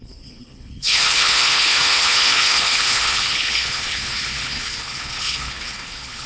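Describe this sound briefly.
Liquid boiling in a steel saucepan on an induction cooktop, a steady bubbling with the cooktop's constant electric hum and two faint clicks. After a cut, rice batter hits a hot pan and hisses loudly, the sizzle slowly dying down as the pancake sets.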